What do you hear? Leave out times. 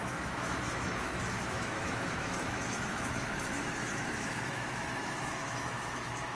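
Steady rushing, bubbling water noise with a low hum underneath, unchanging throughout.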